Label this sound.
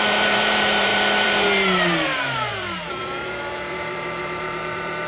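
router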